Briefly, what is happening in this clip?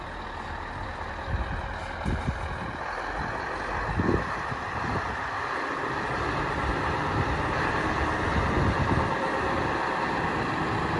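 Scania R500 tractor unit's V8 diesel engine running as the truck manoeuvres and drives off.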